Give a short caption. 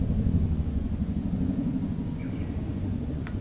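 Helicopter flying over.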